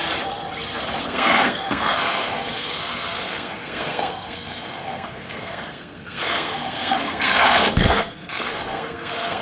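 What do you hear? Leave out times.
Electric motor and gear drive of a 1/18-scale Panda Hobby Tetra RC crawler whining as it is driven in bursts on a 3S battery, rising and falling with the throttle, its drift tyres scrubbing on a concrete floor.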